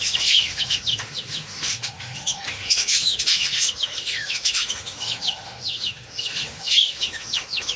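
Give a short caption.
A flock of small cage birds chirping rapidly and without pause, many high calls overlapping.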